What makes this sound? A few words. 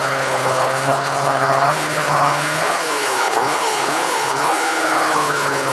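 chainsaw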